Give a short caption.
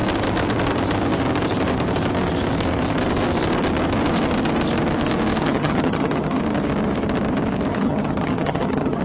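Space shuttle's rocket engines and solid rocket boosters during ascent: a steady, loud rumble of rocket exhaust.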